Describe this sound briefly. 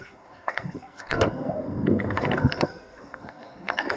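Hands handling an FPV quadcopter and its onboard action camera: irregular close-up clicks, taps and rubbing against the camera body.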